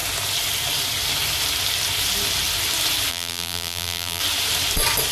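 Sliced onions and tomatoes sizzling steadily as they fry in mustard oil in an iron kadhai. A few sharp knocks come near the end.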